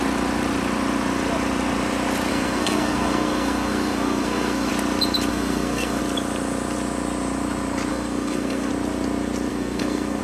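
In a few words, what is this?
engine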